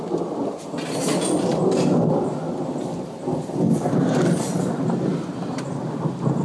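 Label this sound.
thunder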